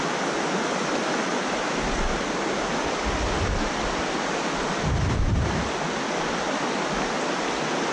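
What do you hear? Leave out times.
Steady rush of a rocky mountain trout stream flowing.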